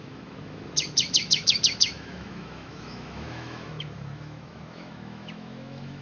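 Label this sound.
tit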